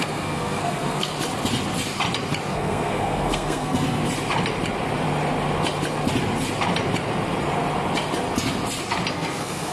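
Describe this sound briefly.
Paper-plastic blister packaging machine running.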